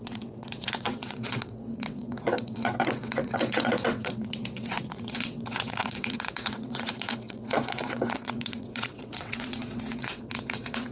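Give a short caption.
Clear plastic wrapping crinkling and tearing as it is cut with scissors and pulled open around a block of putty. Scattered crackles run throughout.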